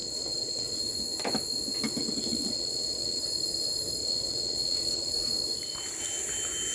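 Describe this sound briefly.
Forest ambience: a steady high-pitched chorus of insects.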